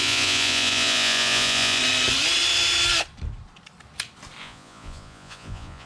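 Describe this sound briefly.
Cordless drill driving a screw into a wooden skateboard deck: a knock.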